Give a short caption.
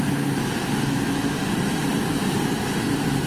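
Steady running of heavy farm-machinery diesel engines during harvest, with a constant low engine hum.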